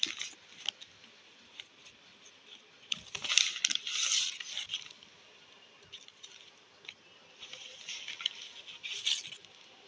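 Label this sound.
paper bag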